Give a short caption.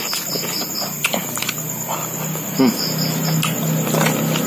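Crickets chirping in short repeated trills over a steady high insect drone, with close-up sounds of someone eating rice by hand.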